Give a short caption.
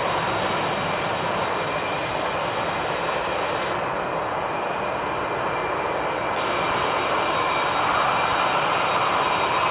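Boeing 747's four jet engines running on the runway: a steady roar with a high fan whine.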